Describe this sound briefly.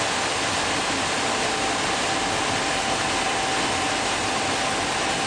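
Steady noise of an L-39 Albatros jet trainer in flight, heard inside the cockpit: its single turbofan engine and rushing air.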